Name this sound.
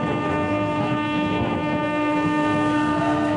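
train horn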